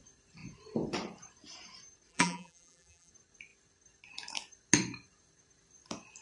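A metal spoon in a ceramic bowl of soup: a few sharp clinks against the bowl, the two loudest about 2.2 and 4.5 seconds in, with soft splashes as soup is scooped and poured back.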